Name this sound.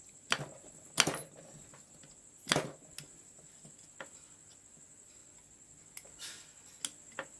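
heat gun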